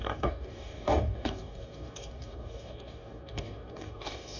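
Parts and tools being handled at a workbench: a few light clicks, then one sharp knock about half a second in and a smaller one just after, then scattered faint ticks over a faint steady hum.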